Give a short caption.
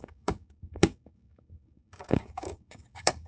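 Plastic DVD case being handled and opened, and the disc taken off its hub and set into a portable DVD player: a string of sharp plastic clicks and snaps.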